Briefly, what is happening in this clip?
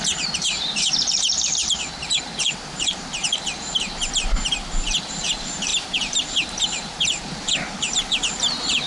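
Nestling songbirds begging.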